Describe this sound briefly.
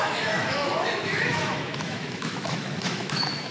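Basketball dribbled on a hardwood gym floor, its bounces mixed with players' indistinct shouts and voices, echoing in a large gymnasium.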